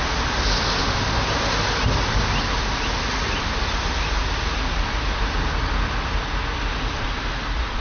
all the mornings of the ... - mar 31 2013 sun